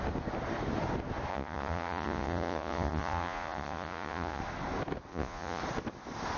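Boeing 777's twin jet engines at takeoff thrust as the airliner climbs away: a loud, deep, fluttering rumble.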